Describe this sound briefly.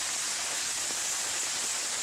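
Steady, loud hiss of sled runners sliding over snow while two dogs pull.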